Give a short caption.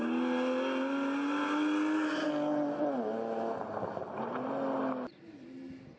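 BMW E36 320i rally car's straight-six engine at high revs, its pitch climbing and dropping back with each upshift as it accelerates hard.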